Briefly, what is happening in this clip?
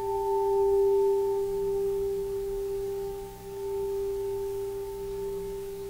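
A piano note left to ring: a single held tone that fades slowly, its upper overtones dying away sooner than the fundamental.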